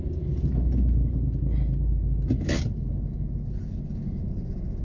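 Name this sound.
vehicle engine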